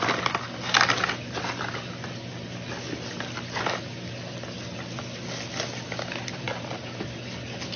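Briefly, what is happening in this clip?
Clear plastic treat bag and small candy packets crinkling and rustling as they are handled, in irregular bursts with light clicks, over a steady low hum.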